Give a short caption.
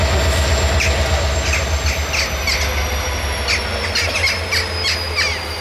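GM (EMD-engined) class 64 diesel locomotive: a deep, pulsing engine throb with a high whine that falls slowly as the engine eases off. Short squeals and clicks come through meanwhile.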